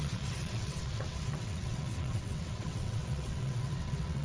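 Shiitake mushroom slices, wet from blanching, sizzling in hot oil with chili and garlic as a spatula stirs them, over a loud steady low hum.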